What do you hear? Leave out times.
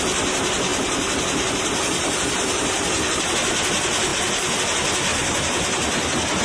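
Esterer gang saw running and cutting through a log, its blade frame and feed rollers making a loud, steady mechanical noise with a fast rhythmic pulse.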